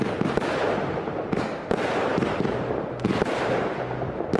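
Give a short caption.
Firework cakes firing in rapid succession.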